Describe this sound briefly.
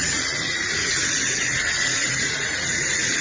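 Helicopter's turbine engine running on the ground, a steady high whine that holds without change.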